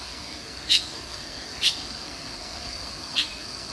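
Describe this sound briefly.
Countryside insect and bird sounds.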